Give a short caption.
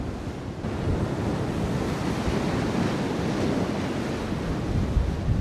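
Ocean surf breaking and washing against a rocky basalt shoreline.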